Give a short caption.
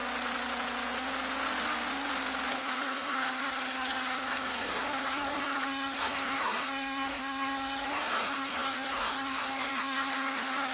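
MJX Bugs 5W quadcopter's brushless motors and propellers in flight, heard close up from a camera carried on the drone: a loud, steady whine over a rushing hiss. The pitch wobbles briefly now and then as the throttle shifts.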